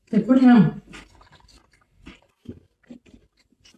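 A short voiced utterance, loud and rising then falling in pitch, about half a second in, followed by quiet mealtime sounds: a few faint small clicks and chewing.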